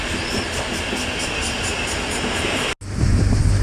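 Passenger train coaches rolling past on the track: a steady rushing of wheels on rails with a fast, regular ticking, about four a second. About three seconds in the sound cuts off abruptly and gives way to wind on the microphone over a steady low hum from a boat.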